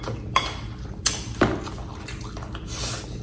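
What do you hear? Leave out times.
Close-up eating sounds: chewing and small mouth clicks.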